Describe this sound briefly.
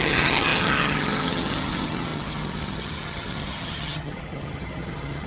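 Car driving on a highway.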